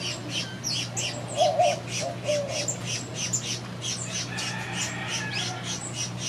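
Aviary birds calling constantly, with short high chirps at about three or four a second and a lower squawk about one and a half seconds in.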